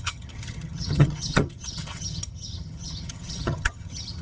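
A bird chirping over and over in the background, about two short high chirps a second, with a few sharp knocks and thumps, the loudest about a second in.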